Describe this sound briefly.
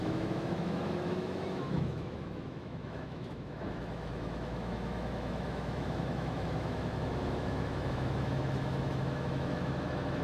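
A vintage bus's diesel engine running under way, heard from inside the cabin.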